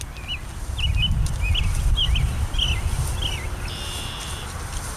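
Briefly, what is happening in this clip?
Small birds chirping in many short, high notes.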